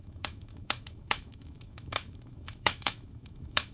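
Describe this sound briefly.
Log fire in a fireplace crackling.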